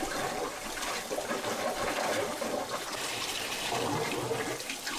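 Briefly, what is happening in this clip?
Water running steadily from the spout of a roadside drinking fountain and splashing into the trough below, with a few brief louder splashes.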